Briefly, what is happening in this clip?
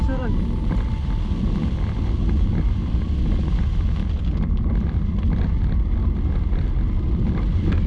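Steady low rumble of a car's engine and tyres on a wet road, heard inside the moving car, with brief voices now and then.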